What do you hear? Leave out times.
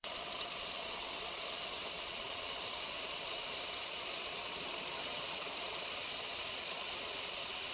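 Cicadas calling in chorus.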